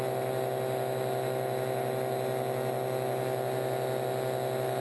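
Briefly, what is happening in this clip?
Paratrike engine and caged pusher propeller running steadily in flight.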